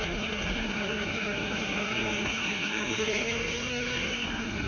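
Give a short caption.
Sportbike engine running hard at steady high revs, its pitch rising and falling gently with the throttle through the bends, over a constant rush of wind on the helmet-mounted microphone.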